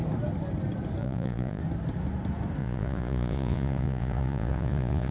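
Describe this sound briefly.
Busy bazaar street traffic: motorcycles and motor rickshaws running and passing, with people's voices in the background.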